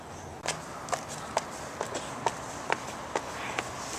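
High-heeled shoes clicking on an asphalt driveway as someone walks: about eight sharp, evenly paced steps, roughly two a second.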